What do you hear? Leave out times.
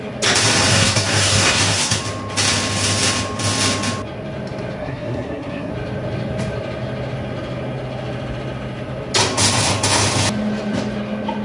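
Suzuki Samurai's four-cylinder engine running with a steady hum, broken by two louder, noisier stretches.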